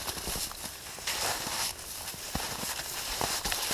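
Footsteps of hikers walking on patchy snow and forest floor, with scattered short taps and knocks.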